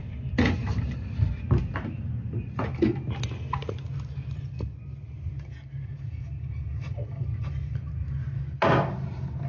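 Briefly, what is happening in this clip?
Irregular thumps and clicks of footsteps and camera handling while walking down carpeted stairs, over a steady low hum.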